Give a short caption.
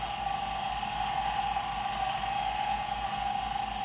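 Smithy 1220 LTD 3-in-1 mill-lathe's milling spindle running steadily, turning a 3/16-inch end mill, with a steady whine.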